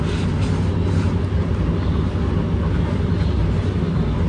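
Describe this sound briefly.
Steady low drone of a ferry's engines and machinery, heard through the passenger deck, with a few light rustles and ticks as a cloth pouch and slippers are handled.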